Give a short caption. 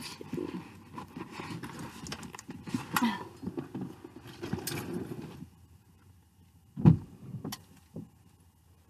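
Clothing rustling and shifting against a car seat, with small knocks and handling noise, as a person climbs out of the driver's seat.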